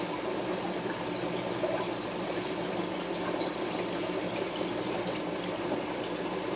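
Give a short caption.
Aquarium filtration running: a steady wash of running, bubbling water with a low steady hum underneath.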